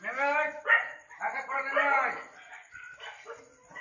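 Two long, drawn-out shouts from a raised human voice, each rising and then falling in pitch, followed by quieter, broken voices.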